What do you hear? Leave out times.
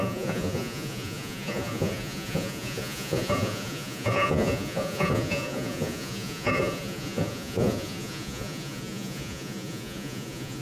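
Chopped vegetables sizzling as they fry in an aluminium pot, with a wooden spoon stirring and knocking against the pot's sides.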